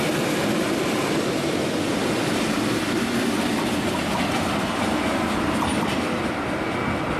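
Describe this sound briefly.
Fertagus 3500-series double-deck electric multiple unit pulling out of the station and accelerating.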